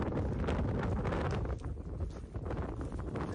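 Wind buffeting the microphone: a loud, low rumble that eases somewhat about one and a half seconds in.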